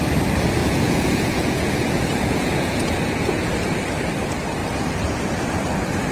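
Sea surf breaking and washing over a rocky shore: a steady rushing noise with no distinct single waves standing out.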